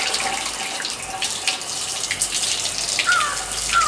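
Water splashing and spattering down into a bucket of wet chicken feathers as a plucked chicken is rinsed. Two short falling squeaks are heard near the end.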